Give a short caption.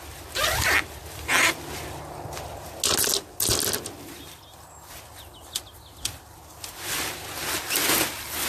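Leaves and stems of spent runner bean plants rustling as an armful is handled and piled onto a raised bed: a run of irregular rustles.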